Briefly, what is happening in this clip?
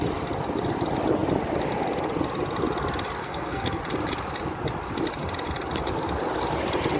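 Steady wind and road noise from riding a bicycle along a road, swelling now and then as motor vehicles pass.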